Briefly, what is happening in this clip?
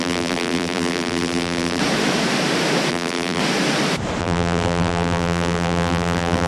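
Waterfalls pouring over rock ledges into pools: a steady rush of falling water.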